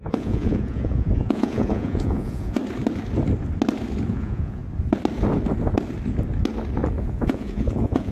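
Aerial fireworks bursting overhead: a quick run of sharp bangs and crackles over a continuous low rumble.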